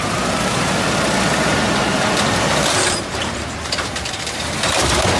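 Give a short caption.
Garbage truck at work.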